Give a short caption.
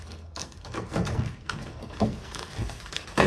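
Handling noises: Velcro strips and a galvanized sheet-metal panel rustling and scraping as they are moved and pressed together on a workbench, with scattered light clicks and knocks.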